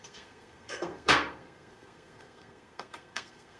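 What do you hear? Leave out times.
Light clicks and taps of plastic lab ware being handled on a table: a pipette and small sample vials. A few scattered clicks.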